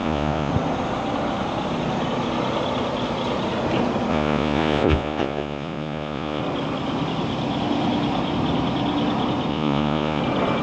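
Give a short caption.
Vehicle engine idling steadily.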